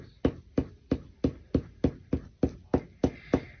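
Steady, evenly spaced tapping on paper, about three taps a second, while a paper cutout is glued down.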